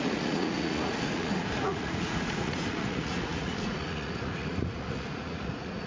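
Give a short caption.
Long freight train of open-top wagons rolling past at close range, wheels clattering over the rail joints in a steady rumble.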